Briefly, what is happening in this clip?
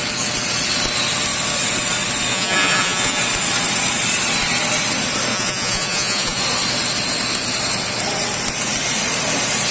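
Stick-welding arc burning on a stainless steel electrode (316/309) while laying a fill pass: a steady crackling hiss, broken by a few louder pops from spatter.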